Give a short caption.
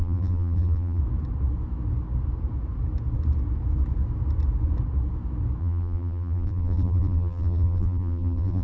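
Car driving along a road: a steady low rumble of tyre and engine noise.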